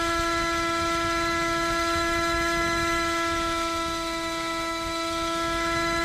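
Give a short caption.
Spyhawk RC plane's electric motor and propeller, a steady high whine close to the microphone.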